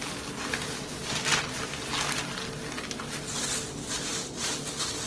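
Soft, intermittent rustling and crinkling of loose plastic food-prep gloves and a zipper bag while raw ground meat is shaped into meatballs by hand, over a faint steady hum.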